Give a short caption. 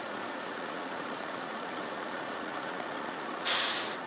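A fire engine's diesel engine runs loudly and steadily.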